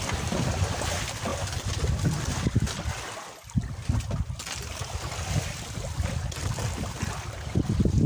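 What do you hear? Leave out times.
Wind buffeting the microphone in uneven gusts over the wash of the sea around a small outrigger fishing boat, with no engine tone.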